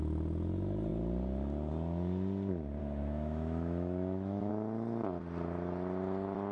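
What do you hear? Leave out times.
Audi TT 2.0 TFSI turbocharged four-cylinder with a 76 mm turbo-back exhaust and its valve flap closed.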